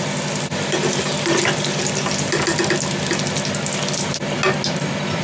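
Chicken curry sizzling in a pan while it is stirred, with a few light clicks of the spoon against the pan; the sizzle follows tamarind water being added to the hot masala.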